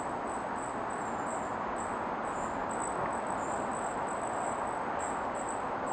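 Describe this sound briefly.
An insect, cricket-like, chirping: a near-continuous run of short high-pitched chirps at nearly the same pitch, with brief gaps. Underneath is a steady low rush of background noise.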